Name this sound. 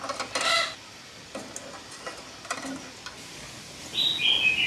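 eggs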